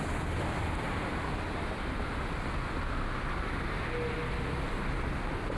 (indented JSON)
{
  "title": "中山區正義里, Taipei City - in the streets at night",
  "date": "2014-02-28 21:30:00",
  "description": "walking through in the Street, Through a variety of different shops\nPlease turn up the volume a little\nBinaural recordings, Sony PCM D100 + Soundman OKM II",
  "latitude": "25.05",
  "longitude": "121.53",
  "timezone": "Asia/Taipei"
}